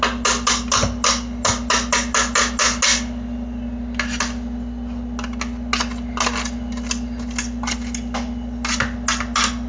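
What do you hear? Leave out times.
Potato being grated on a metal box grater held over a stainless steel bowl.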